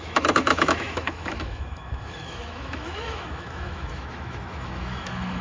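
Traxxas TRX-4 RC crawler's brushed electric motor and geared drivetrain whining as the truck climbs over a tree root, with a quick run of clattering knocks about half a second in. The motor's pitch rises near the end as it pushes up the climb.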